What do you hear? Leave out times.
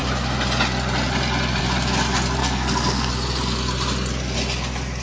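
Compact tractor engine running steadily as the tractor pulls a rear-mounted rotary tiller through the soil.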